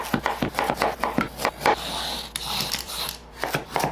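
Kitchen food prep on a wooden cutting board: a quick, irregular run of scraping and tapping strokes, with a rougher rasping stretch about halfway through.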